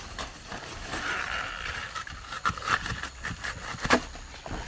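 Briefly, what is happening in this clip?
Large taro leaves rustling and their stalks snapping and tearing as they are broken off by hand, with irregular crackles and snaps.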